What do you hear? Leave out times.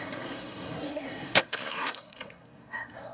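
Homemade foam RC plane's motor and propeller running at a steady pitch that steps up slightly as throttle is added.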